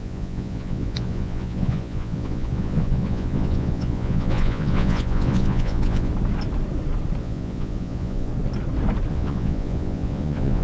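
Cabin sound of a Hyundai Tucson JM with its 2.0-litre petrol four-cylinder driving along a rough country road: a steady low rumble of engine and tyres. A burst of clicks and rattles comes about four and a half to five and a half seconds in, with a few single ticks elsewhere.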